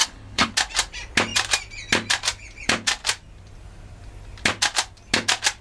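Nerf Elite Alpha Trooper pump-action blaster, fitted with a Blasterparts 8 kg spring kit, being primed and fired again and again. It makes a rapid string of sharp clacks and pops in small clusters, with a pause of about a second a little past the middle.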